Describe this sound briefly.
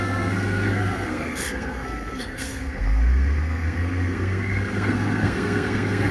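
Heavy diesel engines of dump trucks and a wheel loader working, revving up several times.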